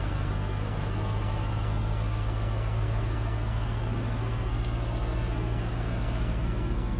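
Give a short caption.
Diesel engine of a loaded Dongfeng log truck running steadily under load at low speed, a deep constant drone, as the truck crawls up a steep rocky track.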